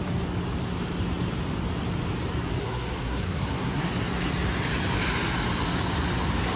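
Steady rain falling, an even hiss with no distinct drops standing out.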